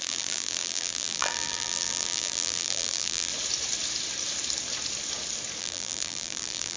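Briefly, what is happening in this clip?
Minced garlic sizzling in hot oil in a stainless steel pan, stirred with a wooden spoon: a steady frying hiss that slowly fades as the garlic begins to turn golden.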